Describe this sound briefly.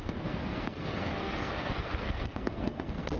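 Fireworks finale: aerial shells bursting in a rapid, continuous barrage of booms and crackles, heard from a distance.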